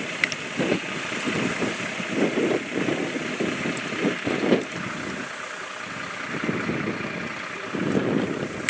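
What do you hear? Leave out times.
Wind buffeting the microphone in irregular gusts, over the low running of idling emergency-vehicle engines.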